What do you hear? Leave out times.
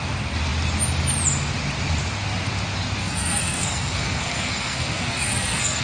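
Steady outdoor background hiss under a storm sky.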